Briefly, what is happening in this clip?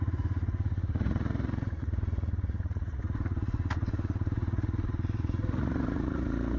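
Dirt bike engine running under way.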